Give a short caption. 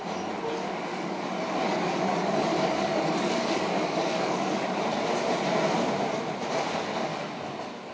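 Electric commuter train running at speed, heard from inside the car at an open side window.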